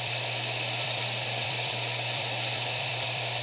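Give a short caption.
Maxtor MaXLine Plus II 7200 RPM hard drive spinning steadily at speed: a constant whir over a steady low hum, with no seek clicks.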